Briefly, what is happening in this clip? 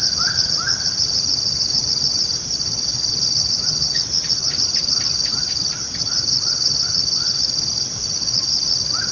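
Steady, high-pitched insect chorus with a fast pulsing texture.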